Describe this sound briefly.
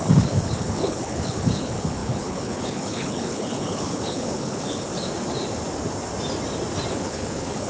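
Insects droning steadily in a high, even hiss.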